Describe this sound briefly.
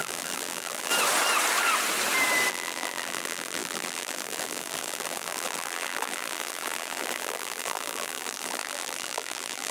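Sea waves washing in at the shore.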